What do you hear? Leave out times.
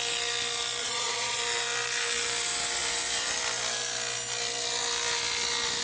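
Table saw ripping a board lengthwise.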